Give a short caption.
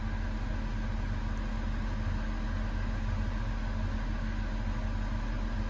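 Develon DX380 excavator's common-rail diesel engine idling steadily.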